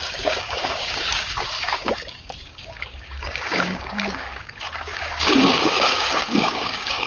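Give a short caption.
Shallow, muddy paddy water splashing and sloshing as hands churn and scoop through it, uneven throughout.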